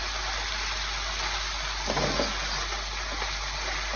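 Tomatoes, onion and maitake mushrooms sizzling steadily in a frying pan as they are stirred with a wooden spatula, the tomato juices simmering.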